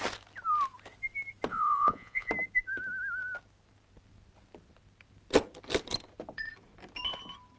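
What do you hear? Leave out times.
A man whistling a wavering tune with trills over a steady patter of footsteps.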